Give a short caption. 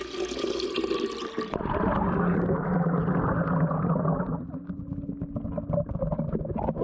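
Water churning and bubbling in an aerated bait-shop minnow tank, heard with the camera dipped into the tank.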